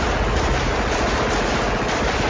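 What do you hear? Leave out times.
Sustained gunfire in a firefight: rapid automatic bursts and single shots overlapping with no break.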